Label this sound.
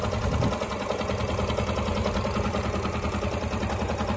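motorcycle engine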